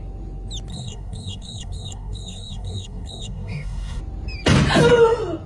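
A quick run of about ten high, short chirping squeaks over two and a half seconds. Then a sudden loud thump, with a woman's short, high cry falling in pitch.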